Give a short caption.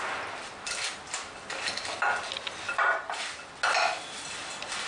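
A spoon stirring and tossing bhel puri in a glass bowl: a steady rustle of puffed rice and crisp namkeen mixed with chutney.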